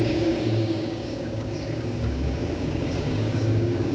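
Steady low mechanical rumble with a faint hiss of compressed air from a cylinder leak-down test on a four-cylinder engine. The air is leaking past cylinder 2 and out through the intake.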